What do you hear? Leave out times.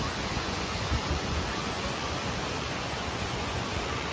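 Pykara Falls: white water cascading over broad rock shelves, a steady, even rush of noise.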